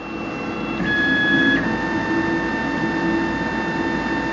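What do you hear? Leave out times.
Dimension BST 768 3D printer initializing.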